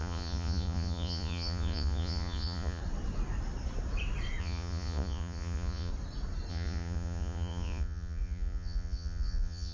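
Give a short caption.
Wild birds chirping repeatedly in the trees.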